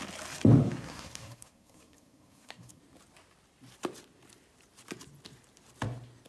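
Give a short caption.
A spoon stirring slime mixture in a metal bowl: steady scraping with two sharp knocks.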